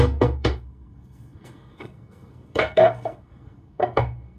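Sharp knocks and clatter of a metal lathe gear and a plywood board being set down and moved on the lathe bed: three quick knocks at the start, then two more pairs about three and four seconds in.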